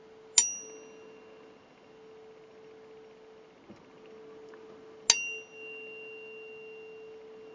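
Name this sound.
tuning fork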